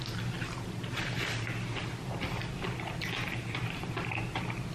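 Soft eating and food-handling sounds: small, irregular clicks and light chewing as fingers pick at a burrito, over a steady low hum.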